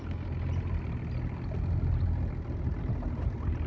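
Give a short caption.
A small boat's outboard motor running steadily, a low even hum with water and hull noise over it.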